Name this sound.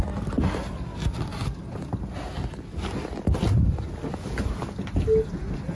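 handling noise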